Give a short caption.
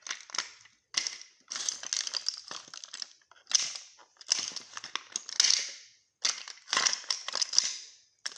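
Resin scale-model Honda Civic Type R cracking and snapping under bare feet.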